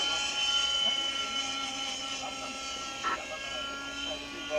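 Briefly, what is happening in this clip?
OS 61 two-stroke glow engine of a Kyosho Caliber 60 RC helicopter running in flight, a steady high-pitched whine.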